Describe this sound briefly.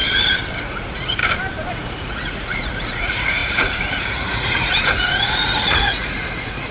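Electric motors of Traxxas RC trucks (Stampede and Slash 4x4) whining faintly, the pitch rising and falling with the throttle, with a few sharp knocks as the trucks land and hit the dirt.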